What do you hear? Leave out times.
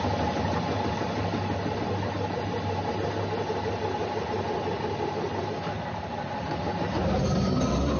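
Lathe cutting tool squealing with a steady, very high whistle as it turns down a steel crankshaft main journal, over the running noise of the machine.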